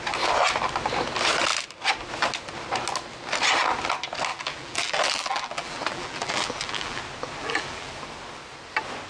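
Plastic bottom access panel of an Acer Aspire V3-771G laptop being pried up off the chassis: a run of irregular plastic clicks and snaps as its clips let go, fewer and fainter in the last few seconds.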